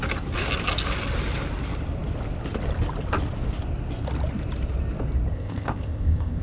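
Small pull-start boat engine running steadily under way, with wind buffeting the microphone and a brief hissing rush about half a second in.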